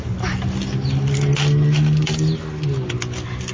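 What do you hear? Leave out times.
Dry sticks being handled and snapped for kindling.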